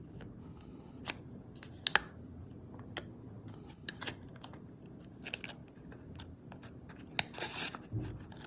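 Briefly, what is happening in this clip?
A Feather razor blade being taken from its dispenser box and unwrapped from its paper wrapper by hand: crisp paper rustling and tearing in short spells, with small clicks and taps scattered between them.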